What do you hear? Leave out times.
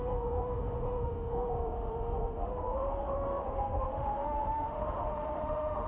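Airflow buffeting the camera in flight, a loud low rush.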